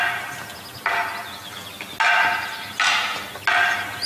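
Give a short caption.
Wooden practice swords striking each other in sparring.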